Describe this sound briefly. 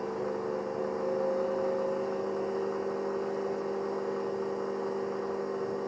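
Whirlpool FL 5065 front-loading washing machine running its spin cycle, the motor and turning drum making a steady, hum-like whine.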